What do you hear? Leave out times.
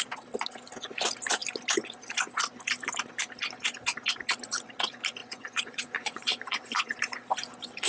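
Close-miked chewing of noodles and chicken: a run of wet mouth smacks and clicks.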